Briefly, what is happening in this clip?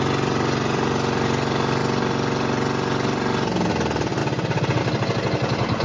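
Motorized outrigger boat's engine running steadily under way.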